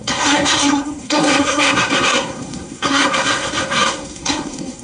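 Steel spatula scraping across the flat iron griddle plate, four long scrapes with short gaps between them, as it is worked under the cooking pancakes.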